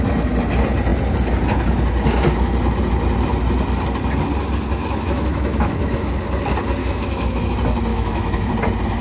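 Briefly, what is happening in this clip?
Compact hydraulic excavator digging.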